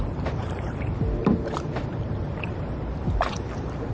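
Kayak paddling on calm creek water: paddle strokes dipping and dripping over a steady low rumble, with a sharp knock about one and a half seconds in and a shorter splash near the end.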